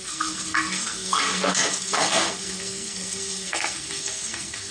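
Kitchen clatter: metal utensils and cookware clinking and knocking a few times, the loudest about two seconds in, over a steady sizzle of food frying in a pan.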